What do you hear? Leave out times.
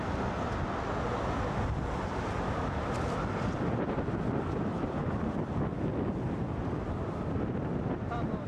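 Steady rushing noise of city street traffic mixed with wind buffeting the microphone.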